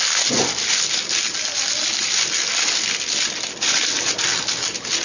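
Aluminium foil crinkling and crackling with many small irregular crackles as its edges are folded over and creased down by hand into a closed packet.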